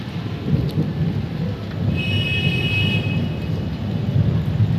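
Thunderstorm: a continuous low, uneven rumble of thunder and storm noise. A brief high-pitched tone cuts in about two seconds in and lasts a little over a second.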